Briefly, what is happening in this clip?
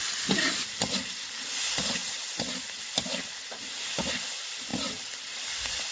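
Sliced onions sizzling in hot oil in a steel wok, with a metal spatula scraping and stirring against the pan in regular strokes.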